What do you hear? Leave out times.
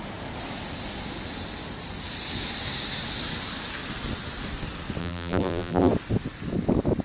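Steady street noise of traffic and wind on a body-worn camera's microphone.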